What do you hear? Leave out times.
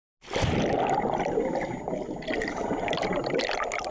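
Water splashing and gurgling, full of small sharp drips and splashes.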